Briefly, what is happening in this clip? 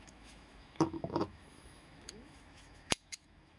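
Small metallic clicks and scrapes of a screwdriver tip working at a screw on a diaphragm carburetor body.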